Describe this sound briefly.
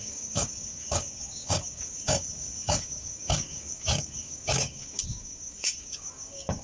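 Crickets chirring steadily in the background.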